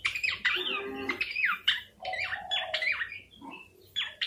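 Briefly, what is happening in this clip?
Horsfield's babbler calling in several quick runs of short, sliding chattering notes, with a few lower notes in between.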